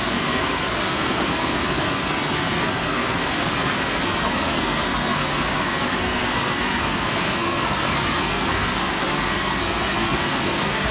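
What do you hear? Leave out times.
Touchless automatic car wash machine running: a steady, loud rush of air or water from the moving gantry, with a faint high whine held throughout.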